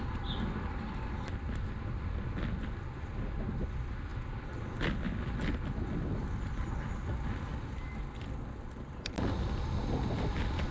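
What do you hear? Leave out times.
Steady wind and road rush on a road bike's action camera, with scattered small clicks and knocks.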